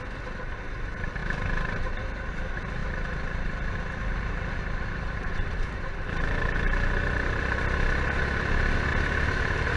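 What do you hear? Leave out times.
Go-kart's former dirt-track racing engine running under way, heard from on board the kart.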